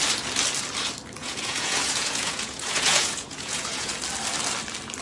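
Rustling and crinkling of a saree being handled, folded away and swapped for the next one, in uneven swells.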